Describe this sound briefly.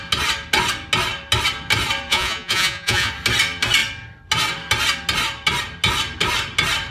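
Hand file rasping across the teeth of a Husqvarna 525RX brushcutter's steel grass blade held in a bench vise, sharpening its cutting edges.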